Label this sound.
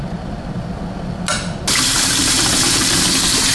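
sink water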